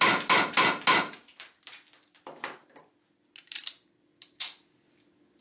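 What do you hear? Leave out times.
Weihrauch HW94 blank pistol firing Umarex PTS 9 mm P.A.K. blank cartridges in four rapid strings of about eight shots each, into a plastic-wrapped catch box. Lighter clicks and knocks fill the gaps between strings.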